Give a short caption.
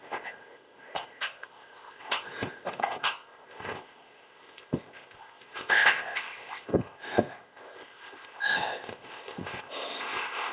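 Someone climbing a ladder: irregular knocks and clatter of hands and boots on the rungs, with heavy breathing from the exertion.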